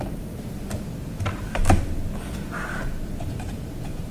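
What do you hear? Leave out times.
Computer keyboard typing: scattered sharp key clicks.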